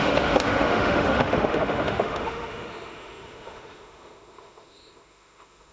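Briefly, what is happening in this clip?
A 4x4 vehicle driving past close by over rough dirt and grass.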